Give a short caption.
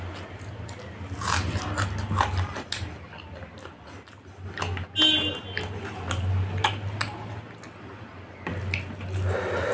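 Close-up mouth sounds of a person eating rice and fried chicken offal by hand: wet chewing and smacking with scattered short clicks.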